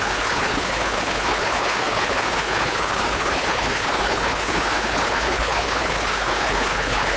Sony PCM D100 with built-in mics